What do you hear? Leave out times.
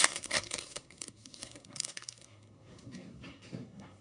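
Shiny wrapper of a trading-card pack being torn open and handled.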